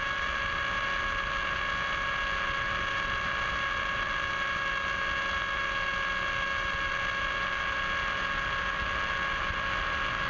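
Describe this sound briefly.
Electric motor and propeller of an RC plane running steadily under power, heard from a camera on board as a constant whine over steady rushing air noise.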